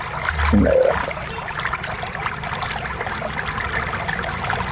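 A person taking a drink: one brief low swallowing sound about a second in, then only a steady faint hiss.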